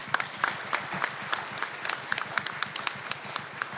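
Audience applauding: a steady, dense patter of many hands clapping.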